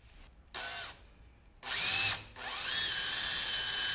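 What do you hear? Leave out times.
Power drill boring a hole into a portable generator's metal frame rail: two short trigger pulls.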